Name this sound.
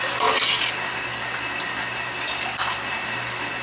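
ladle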